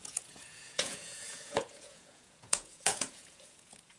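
A spatula spreading whipped cream over a cake layer in a springform tin: soft smearing with a few short knocks and clicks about a second apart, the spatula touching the tin.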